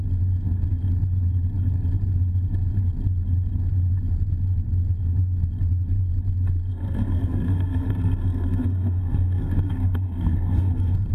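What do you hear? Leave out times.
Steady low wind rumble on a handlebar-mounted GoPro HERO-960's microphone as the bicycle rides along a street, with a haze of road noise.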